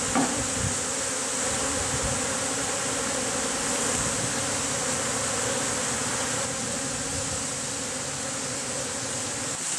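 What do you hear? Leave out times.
Many honey bees flying around an opened nest, a dense steady buzzing hum.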